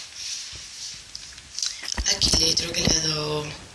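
Card and paper pages of a handmade scrapbook album being handled and turned, with soft rustles and light taps. A short held vocal sound comes about halfway through.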